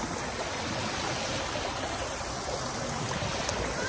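Steady rush of water from a stepped cascade spilling into a pool.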